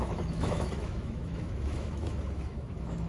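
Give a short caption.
A 2012 NABI Metro 45C CNG transit bus's Cummins Westport L9N engine running, with road noise, as heard from inside the bus.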